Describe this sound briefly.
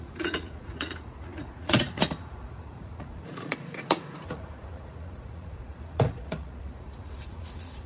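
Clinks and knocks of metal gear being handled: a steel ammo can set down on paving stones and a coiled stainless steel propane hose being unwound, its fittings jangling. About half a dozen sharper knocks stand out among lighter clattering.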